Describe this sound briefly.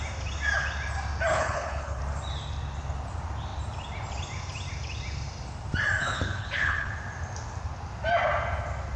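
Beagles baying on a rabbit trail.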